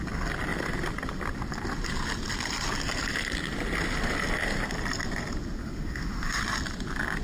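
Hands brushing and scraping over dry, gritty dirt and small stones, a crackly, scratchy rustle with many small grains clicking, loudest near the end. A low steady rumble sits underneath.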